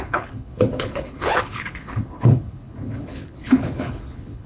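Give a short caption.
Glossy magazine pages being turned by hand.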